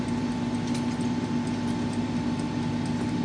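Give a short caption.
Steady low hum of a few fixed tones.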